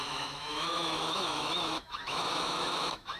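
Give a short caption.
XK X350 quadcopter's electric motors and props spinning up on the ground with a steady whine that wavers slightly in pitch.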